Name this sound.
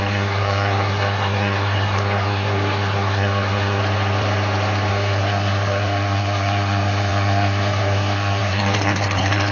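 lathe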